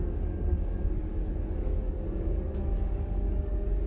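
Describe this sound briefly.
Scania K230UB city bus heard from inside the passenger cabin: its turbocharged Scania DC9 inline five-cylinder diesel and ZF Ecomat automatic gearbox under way, a deep rumble with a whine that rises in pitch as the bus gathers speed.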